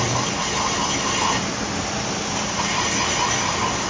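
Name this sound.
metal lathe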